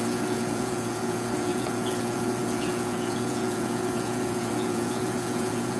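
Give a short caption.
A steady background hum made of several held tones.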